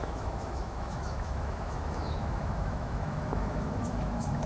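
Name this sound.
chirping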